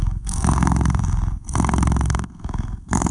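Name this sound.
cat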